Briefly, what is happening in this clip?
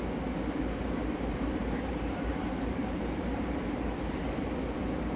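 Steady rumble and hum inside a car of the Aria Express tram, a cable-hauled people mover, heard from within the cabin.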